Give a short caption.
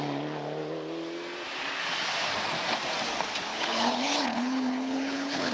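Rally cars, among them Mitsubishi Lancer Evolutions and a BMW 1 Series, accelerating hard past one after another. Each engine note climbs, drops at a gear change and climbs again through the gears.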